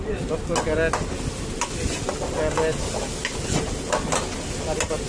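A steel ladle stirring and scraping chopped vegetables and onion masala around a metal kadai, over the sizzle of frying oil. The ladle clinks sharply against the pan several times.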